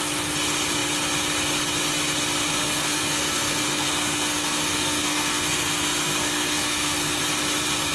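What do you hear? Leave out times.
Automatic submerged-arc light pole welding machine running steadily, a constant machine noise with a strong, even hum.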